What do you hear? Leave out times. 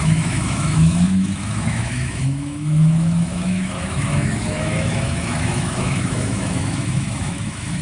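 Electric commuter train moving through a station.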